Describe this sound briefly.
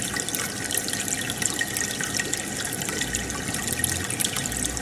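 Aquarium air bubbler and filter: a steady stream of air bubbles rising through the tank water and bursting at the surface, making a continuous trickling, fizzing bubble sound.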